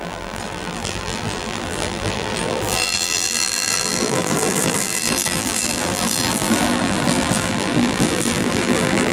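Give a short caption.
MÁV V43 electric locomotive hauling passenger coaches past at close range.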